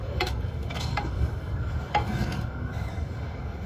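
Three sharp metallic clicks as small steel parts of a Lambretta rear brake assembly are removed and handled. The last one, about two seconds in, is the loudest.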